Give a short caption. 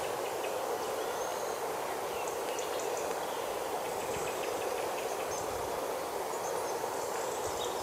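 Steady outdoor background noise, with faint short high chirps and ticks scattered over it.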